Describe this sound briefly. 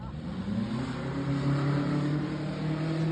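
Car engine accelerating hard.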